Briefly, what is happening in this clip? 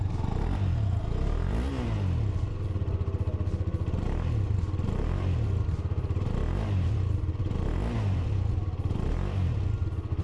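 KTM RC250 Special Edition's single-cylinder 250 cc engine running through its side-mounted muffler, heard right at the muffler outlet. It idles steadily, with several quick throttle blips in which the revs rise and fall back.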